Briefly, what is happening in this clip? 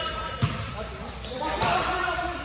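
Basketball bouncing on an indoor gym floor during play, with the echo of a large hall, and voices calling out over it.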